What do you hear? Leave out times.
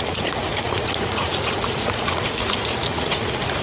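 A dog lapping and chewing soupy dried pollack and beef from a ceramic plate, close to the microphone: continuous licking and chewing with many short sharp clicks of tongue and teeth against the plate, a few of them louder.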